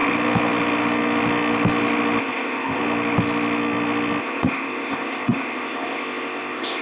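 Steady low electrical hum with a few faint, short clicks spread through it, from computer mouse clicks.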